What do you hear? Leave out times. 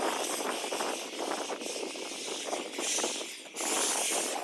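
Wind blowing outdoors, surging and easing.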